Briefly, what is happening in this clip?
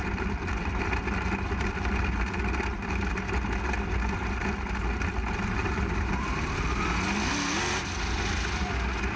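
A 360 sprint car's V8 engine running at racing speed, heard from onboard the car: a loud, steady drone.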